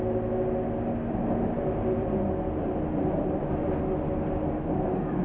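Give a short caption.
Scania K230UB bus's five-cylinder diesel engine running under way, heard from inside the passenger cabin with a steady low rumble. The engine note dips and climbs back up several times as the bus eases off and pulls again.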